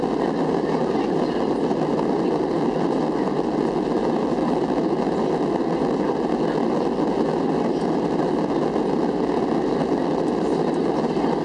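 Steady engine and airflow noise of a Boeing 737-400 with CFM56-3 turbofans, heard inside the passenger cabin during the climb after takeoff with the flaps still extended.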